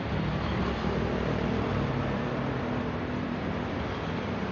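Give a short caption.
Road traffic.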